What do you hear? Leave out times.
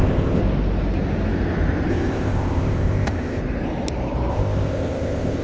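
City street traffic.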